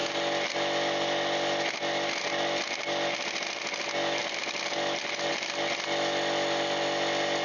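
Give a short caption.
Pneumatic wrench running on the threaded rods of a coil-spring compressor, compressing a front strut's lowering spring.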